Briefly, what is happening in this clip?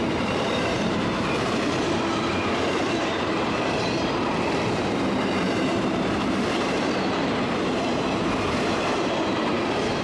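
Double-stack intermodal freight train's loaded well cars rolling steadily past on steel wheels: a loud, even, unbroken noise of wheels on rail that never lets up.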